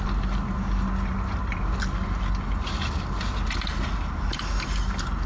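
Close-up chewing and biting of a double cheeseburger: soft wet mouth clicks scattered throughout, over a low steady hum.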